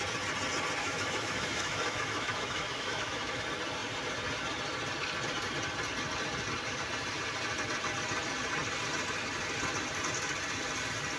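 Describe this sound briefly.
Old John Deere tractor's diesel engine running steadily with a fast, even chugging while it pulls a loaded trailer slowly.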